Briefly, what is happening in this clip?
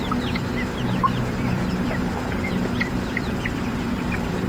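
Young chickens in a coop peeping and chirping softly, many short chirps scattered throughout.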